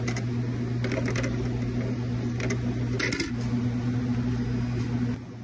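Metal serving tongs clicking and clattering against a steel condiment pan and a plastic clamshell tray, several sharp clicks with the loudest about three seconds in, over a steady low electrical hum. Near the end a person starts humming.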